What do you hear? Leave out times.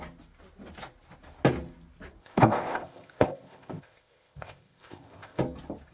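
A series of about ten irregular knocks and bangs, each ringing briefly.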